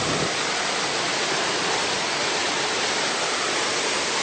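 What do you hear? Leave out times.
Small woodland waterfall pouring onto rock into its plunge pool: a steady rush of falling water.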